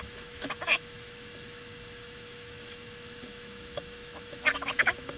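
Small metal parts and tools clicking and rattling in short bursts as an airsoft gun's internals are handled and fitted, a few clicks about half a second in and a quick cluster about four and a half seconds in, over a steady faint hum.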